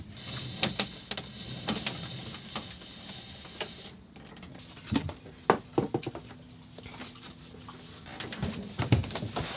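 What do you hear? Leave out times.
Handling noises from a Wi-Fi extender install: scattered clicks, knocks and rustles as cables and connectors are plugged into a small plastic extender unit and moved about among the boat's wiring and lockers.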